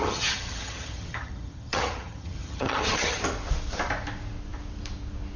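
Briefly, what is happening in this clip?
Pliers gripping and working a small T-shaped nail out of a wine barrel's steel hoop: irregular clicks and scrapes of metal on metal and wood.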